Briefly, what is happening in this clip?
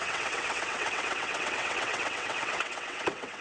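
Corded reciprocating saw running steadily, its blade shaking a screened dirt-sifter box loaded with rock and soil, giving a fast, even rattling buzz.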